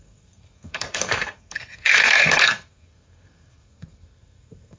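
Dice clattering through a plastic dice tower and landing in its tray: a short rattle about a second in, then a louder clatter about two seconds in.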